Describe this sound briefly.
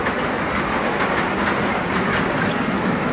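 Small kiddie-ride train running on its rail track: a steady wheel-and-motor noise with a faint low hum and scattered light clicks.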